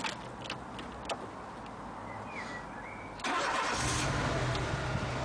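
Clicks from the ignition key, then the Renault Mégane Scénic's 16-valve engine cranks and fires about three and a half seconds in, settling straight into a rough idle. It is running on only three cylinders, which the owner believes is down to failing ignition coil packs.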